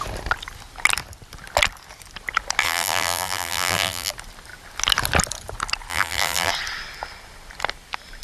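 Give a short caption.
Water sloshing and gurgling heard through an underwater camera, with short washes of hiss and scattered sharp clicks and pops.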